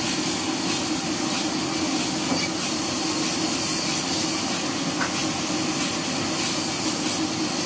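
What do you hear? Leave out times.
Horizontal band sawmill running and sawing lengthwise through a neem log, with a steady machine noise and hiss.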